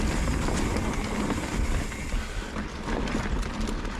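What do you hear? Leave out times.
Mountain bike riding down a dirt trail: the tyres roll over the ground and the bike clatters with frequent knocks and rattles over a steady rumble.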